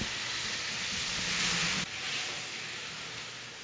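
Red wine sizzling and hissing as it boils hard in a hot aluminium pot around a browned beef shank, being cooked off. The hiss is steady and eases a little about halfway through.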